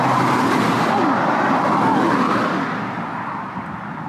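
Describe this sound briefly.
A car driving past on the road.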